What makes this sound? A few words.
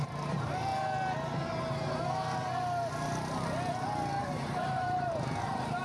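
police siren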